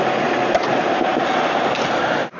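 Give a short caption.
Skateboard wheels rolling on smooth concrete, a steady rumble with scattered sharp clicks and knocks from the board.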